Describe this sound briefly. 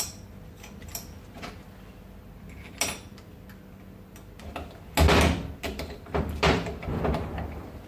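Scattered clicks and knocks of metal parts and hand tools as a Hitachi air suspension compressor is reassembled.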